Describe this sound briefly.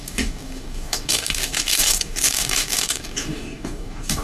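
Foil baseball card pack wrappers crinkling and tearing as packs are ripped open by hand, in irregular bursts with small clicks.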